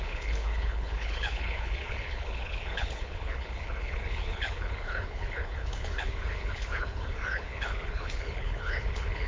place revisited on warm evening in late spring
(Sony PCM D50, DPA 4060)
16 June, 22:30